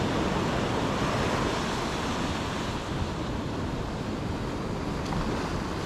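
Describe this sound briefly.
Surf breaking and washing on a beach, swelling and easing, with wind on the microphone.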